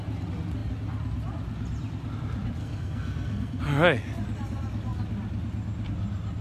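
Steady low rumble of city street ambience, likely traffic and outdoor background noise, with a man briefly saying "Right" about halfway through.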